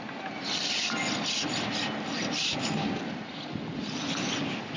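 Short rasping, rubbing rustles from an angler handling a feeder rod and spinning reel, several in the first three seconds and then fainter.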